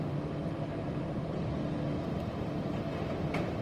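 Steady low machine hum and rumble with a faint steady tone, even throughout, with no distinct knocks or clicks.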